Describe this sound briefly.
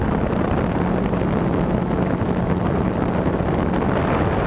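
DJI Phantom quadcopter's motors and propellers, heard from the GoPro mounted on the drone: a steady buzzing hum with a held low tone, and wind rushing over the microphone.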